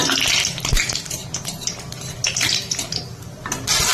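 Metal spatula clinking and scraping in an aluminium kadai while whole spices fry in hot mustard oil. Near the end, chopped onion goes into the oil and sets off a loud sizzle.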